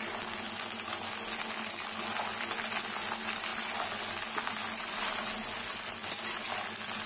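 Okra and sliced onions frying in hot mustard oil in a steel kadai: a steady sizzle with fine crackle, as the vegetables are turned with a spatula. The sound drops out for an instant near the end.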